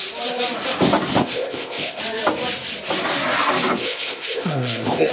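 Wood being sanded by hand, a steady rasping of quick, evenly repeated strokes that goes on throughout, with faint voices under it and a man speaking near the end.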